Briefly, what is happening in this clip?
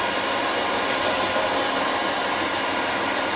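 Handheld hair dryer blowing steadily over wet watercolour paper to dry it.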